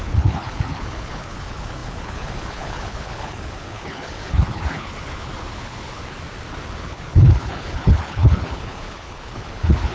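Steady hiss of microphone noise on an online call, broken by a few short, low, muffled thumps, like bumps or breath on the microphone.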